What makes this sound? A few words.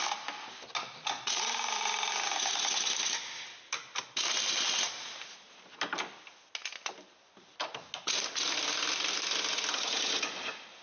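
impact wrench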